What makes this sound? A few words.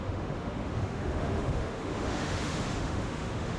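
ocean waves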